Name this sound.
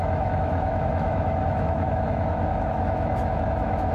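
bus engine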